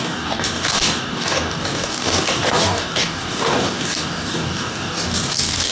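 Crinkling and crackling of crumpled clear plastic box wrap and foil trading-card packs being handled, with a foil pack being torn open near the end, where the crackle is densest.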